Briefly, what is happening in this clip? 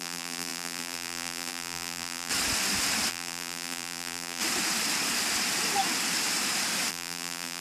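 Steady rush of shallow water pouring down a sloping rock face.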